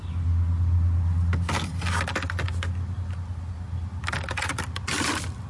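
A Hot Wheels blister card being handled and turned over, its plastic bubble and cardboard crinkling and rattling in two short bouts, about one and a half seconds in and again near the end. A steady low hum runs underneath.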